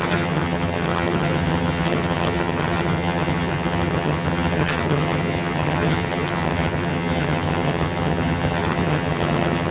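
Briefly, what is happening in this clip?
A ship's engine drones steadily and low, over the wash of harbour water and wind on the microphone. A few small splashes can be heard.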